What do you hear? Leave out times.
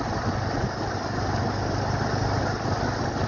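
Motorcycle engine running at a steady cruising speed with a low, even hum, and wind rushing over the microphone.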